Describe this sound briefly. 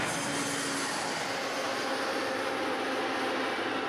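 DR class 118 diesel-hydraulic locomotive approaching and running past with a passenger train.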